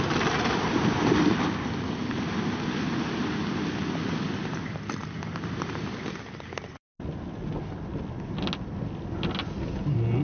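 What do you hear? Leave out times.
Pickup truck engine running as it drags a fallen wooden utility pole by a chain along the pavement, with a long scraping of the pole on the road.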